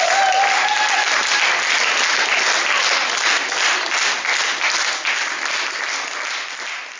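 Audience applauding, a dense steady clapping that fades out about seven seconds in.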